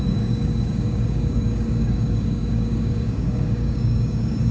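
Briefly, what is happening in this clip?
Steady cabin noise inside a Boeing 717 on final approach: a constant low drone of airflow and the rear-mounted Rolls-Royce BR715 jet engines, with faint high-pitched whines that shift slowly in pitch.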